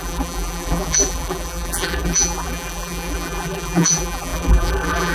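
Light fingertip taps on a smartphone's glass touchscreen: about four short, sharp clicks spaced unevenly.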